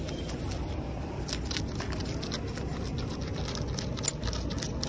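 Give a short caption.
Cutlass blade scraping a fish on a rock at the stream's edge: irregular sharp scrapes and taps, over the steady wash of shallow running water with light splashing.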